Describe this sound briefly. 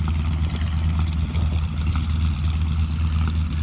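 North American SNJ (Navy T-6 Texan) trainer's nine-cylinder Pratt & Whitney R-1340 radial engine idling with its propeller turning, a steady deep drone that holds even throughout.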